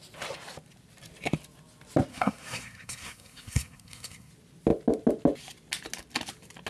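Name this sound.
plastic wrap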